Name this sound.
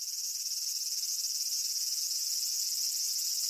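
insects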